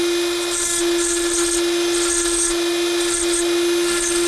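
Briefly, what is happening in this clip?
Flexible-shaft rotary tool with a 1 mm burr running at a steady pitch while it engraves cross-hatching into wet antler.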